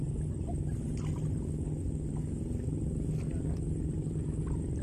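A steady low rumble with a hum in it, unchanging throughout, with a few faint light clicks over it.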